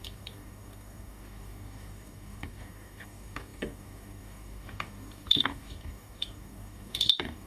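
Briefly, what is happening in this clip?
Light clicks and taps as a KJW KC-02 airsoft trigger mechanism housing and its small parts are handled.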